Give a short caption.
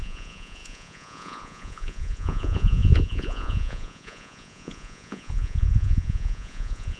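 Kayak on a river.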